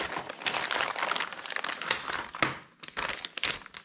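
Clear plastic zip bags crinkling and rustling as they are handled and emptied, with a sharper clack about two and a half seconds in and a few lighter clicks after it.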